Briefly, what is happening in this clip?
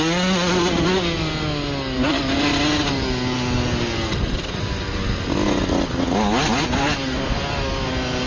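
Suzuki RM 125 two-stroke single-cylinder engine under load on a motocross track, revving up and dropping off the throttle in turn.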